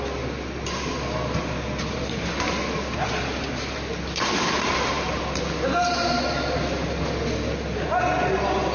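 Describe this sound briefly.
Badminton rackets striking a shuttlecock in a doubles rally: several sharp smacks spread through the rally.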